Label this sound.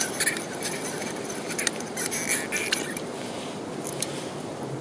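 fishing rod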